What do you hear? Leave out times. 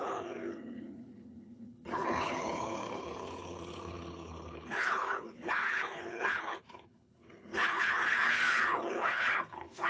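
A cougar calling: a series of loud, harsh, drawn-out calls.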